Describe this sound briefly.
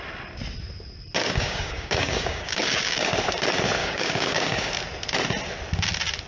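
Aerial fireworks bursting in two volleys.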